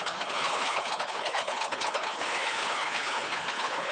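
Steam tank locomotive No. 403 running past close by: a steady hiss of steam with a quick clatter of clanks and clicks from its wheels and running gear.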